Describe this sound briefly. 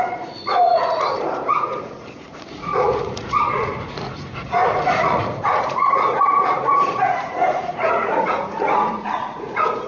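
Dogs barking, yipping and whimpering in a shelter kennel, in bursts almost without pause.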